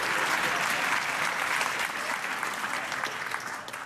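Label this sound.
audience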